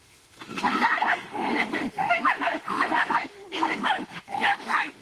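Dogs growling and snarling in a rapid string of loud, rough bursts, starting about half a second in.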